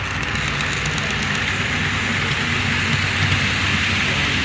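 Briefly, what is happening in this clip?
Model freight train rolling along the layout track: a steady hissing rattle of wheels on rails that grows slowly louder as the train passes close by.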